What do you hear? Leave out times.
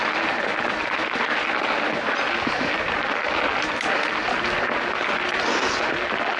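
Specialized Turbo Levo electric mountain bike climbing a steep rough 4WD track: tyres crunching over the surface with frequent sharp clicks and rattles from the bike, over a steady noisy rush.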